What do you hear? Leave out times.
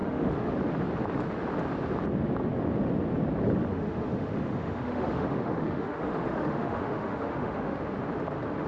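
Wind buffeting the microphone and the Himiway Cobra e-bike's fat 4.8-inch tyres rolling over a gravel road while riding, a steady loud noise with no break.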